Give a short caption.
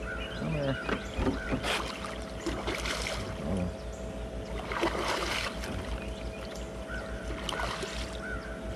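Boat motor running steadily with a faint whine and a low throb, with a few brief rushes of noise over it.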